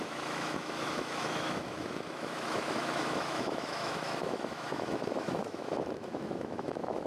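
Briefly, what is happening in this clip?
Small motorbike engine running steadily as it rides along.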